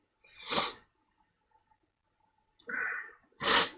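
A man sneezing twice, about three seconds apart, with a short build-up sound just before the second sneeze.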